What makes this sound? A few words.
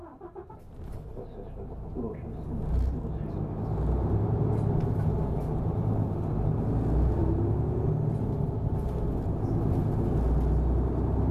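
bus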